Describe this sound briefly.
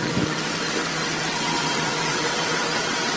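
Dodge Ram's 5.9-litre Magnum V8 idling steadily from the open engine bay, freshly tuned with new spark plugs, wires, distributor cap and rotor. It runs evenly without skipping a beat, a sign that the plug wires are on the right cylinders.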